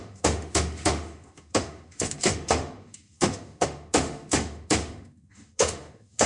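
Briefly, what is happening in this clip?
Hammer blows on steel gear-shift lever parts.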